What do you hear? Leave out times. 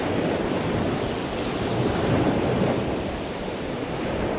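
Ocean surf.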